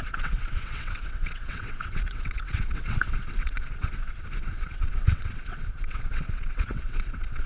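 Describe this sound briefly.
Mountain bike riding fast down a rough dirt trail, heard through the rider's action-camera microphone: a steady wind rumble on the microphone with frequent clattering knocks and rattles from the bike over the uneven ground.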